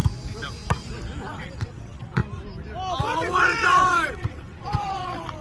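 A volleyball struck sharply by a hand about half a second in, with fainter knocks around it, then several players shouting to each other in the second half.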